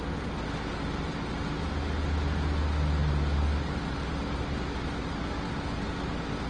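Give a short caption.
A 2007 Nissan Diesel Space Runner RP city bus's diesel engine idling at a standstill, heard inside the passenger cabin as a steady hum.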